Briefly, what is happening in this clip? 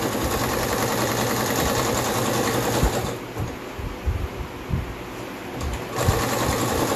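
Electric domestic sewing machine running a zigzag stitch along a cut seam edge to neaten it against ravelling.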